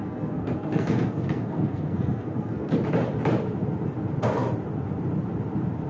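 Hard plastic basket parts knocking and clattering as they are handled and set into a plastic basket, with a few sharp knocks about a half, two and a half and four seconds in, over a steady low hum.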